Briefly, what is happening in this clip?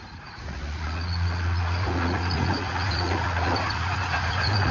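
Komatsu crawler bulldozer's diesel engine running under load while pushing soil and rock, a steady low drone.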